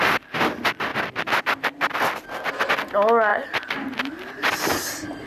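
A rapid run of sharp knocks and clicks, then a short voice sound that rises and falls about three seconds in, and a brief hiss near the end.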